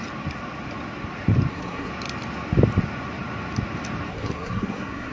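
Lego pieces being handled and pressed onto a small brick-built Christmas tree: two dull knocks about one and a half and two and a half seconds in and a few faint plastic clicks as small round plates snap on, over a steady background noise.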